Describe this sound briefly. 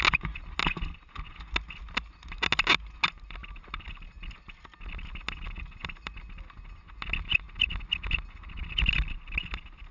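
Cyclocross bike rattling and clattering over rough grass, with wind buffeting the bike-mounted camera's microphone in a steady low rumble.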